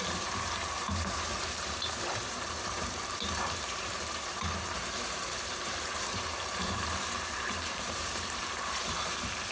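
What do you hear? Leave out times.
Chicken curry simmering in a pot, a steady bubbling hiss.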